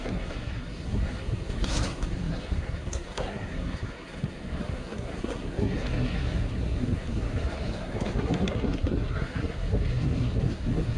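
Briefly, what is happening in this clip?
Wind buffeting the microphone of a camera riding along on a mountain bike, over a low rumble with scattered clicks and rattles from the bike and tyres on the trail.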